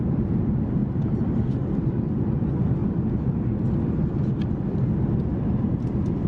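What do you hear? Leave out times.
Steady low rumble of airliner cabin noise inside an Airbus A380 in flight, from the engines and airflow, with a few faint clicks scattered through it.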